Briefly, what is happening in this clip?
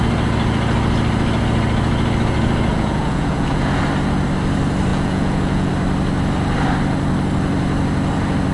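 Car engine humming and tyre noise heard from inside the cabin while driving slowly.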